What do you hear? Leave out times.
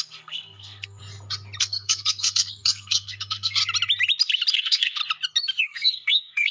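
Fantail calling: rapid runs of high chirps and squeaky notes in loud bursts, broken by short pauses, as used for a bird lure or training recording. A low steady hum sits under the loudest stretches.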